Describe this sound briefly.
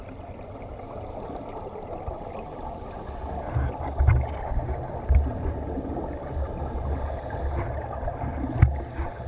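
Underwater sound through a camera housing on a scuba dive.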